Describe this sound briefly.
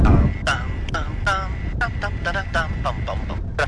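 Piper PA-28's single piston engine running on the ground, a low drone heard inside the cabin.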